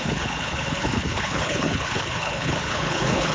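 Small motorcycle engine running steadily at low speed, heard from the rider's seat as a low rumble.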